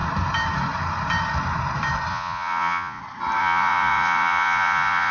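Sound-equipped model train locomotive running with a low rumble and light clicks, then sounding a steady horn blast of about two seconds, starting about three and a half seconds in.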